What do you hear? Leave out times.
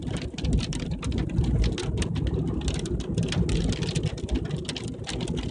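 Car running, heard from inside the cabin: a steady low rumble that swells and fades.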